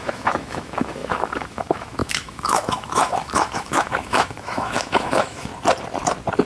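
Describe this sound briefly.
Raw yardlong bean (kacang panjang) being bitten and chewed close to the microphone.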